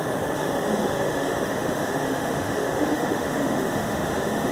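Steady low hiss with a faint hum: room tone and recording noise, with no distinct sound.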